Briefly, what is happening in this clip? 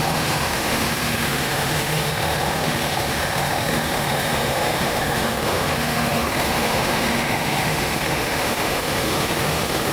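Tractor engine driving a Woodland Mills TF68 PRO PTO-driven wood chipper. It starts as an evenly pitched engine drone.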